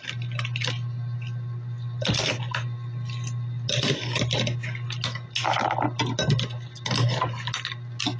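Metal spoon and fork clinking and scraping against a ceramic bowl and plate while cooked mussels are lifted out, their shells clattering against each other and the cutlery in short clusters every second or so. A steady low hum runs underneath.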